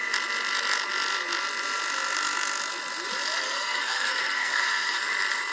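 Proxxon PF230 mill/drill head running with an end mill cutting a metal block, squaring its faces: a steady high motor whine under the irregular rasp and clicking of the cut.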